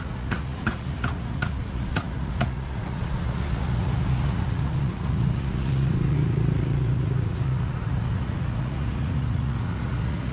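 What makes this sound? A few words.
traffic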